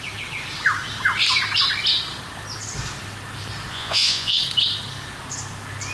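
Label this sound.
animal calls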